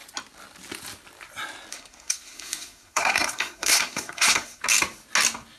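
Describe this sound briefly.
A wrench tightening the rear axle of a motorcycle wheel.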